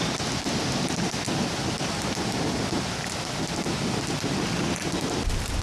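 Knife cutting a peeled tomato in a wooden bowl: scattered small clicks and taps of the blade against the bowl. A low rumble comes in near the end.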